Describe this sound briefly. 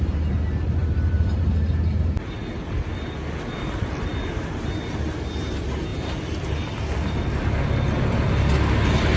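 Heavy diesel dump trucks on a dirt road.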